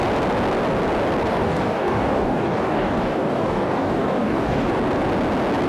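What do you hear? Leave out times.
Steady, loud rushing drone of an RC model plane in flight, heard from a camera mounted on the plane: airflow together with its brushless electric motor and folding propeller.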